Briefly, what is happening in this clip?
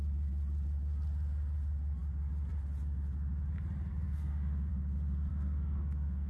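Large truck engine idling.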